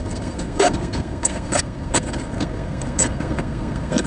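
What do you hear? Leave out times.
Scattered sharp clicks and knocks, about a dozen at uneven intervals.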